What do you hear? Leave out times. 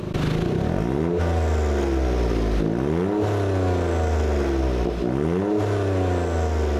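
Toyota GR Yaris's 1.6-litre turbocharged three-cylinder engine running through an Akrapovic titanium slip-on exhaust.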